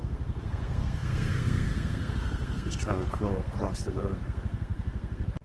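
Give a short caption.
A small motorcycle engine idling with a steady, even putter.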